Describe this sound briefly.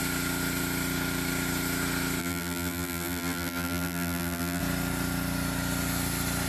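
Gas-engine pressure washer running steadily with a constant whine.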